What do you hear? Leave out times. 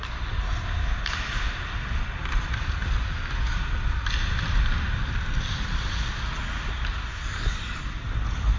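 Hockey skates scraping and gliding on rink ice.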